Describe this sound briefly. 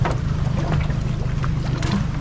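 Outboard motor of an aluminium tinny idling steadily, with a few sharp knocks as the crab pot is handled against the hull.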